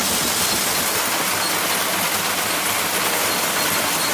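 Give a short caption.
Rotary indented-cylinder seed sorter running, a wheat and lentil mix tumbling and sliding through the turning cylinder in a steady, even hiss of grain.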